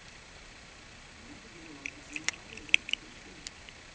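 A few small, sharp clicks of a die-cast toy tractor's little parts being handled and pressed by fingers. The clicks come in a cluster starting about two seconds in.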